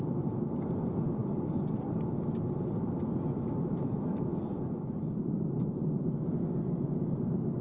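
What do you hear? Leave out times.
Airbus A330-300 cabin noise in flight: a steady, loud low rush of engines and airflow, with faint small clicks over it.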